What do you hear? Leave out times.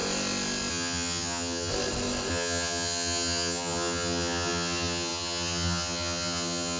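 Electric rock saw running steadily as it cuts open a stone.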